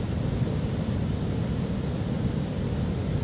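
Steady rushing outdoor noise with nothing standing out from it.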